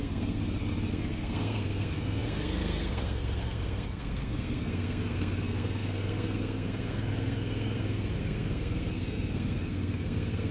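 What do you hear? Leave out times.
Motorcycle engine running as it is ridden, its note rising and falling with the throttle, with wind and riding noise on the microphone.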